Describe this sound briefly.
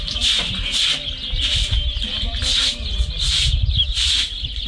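Broom sweeping a concrete yard.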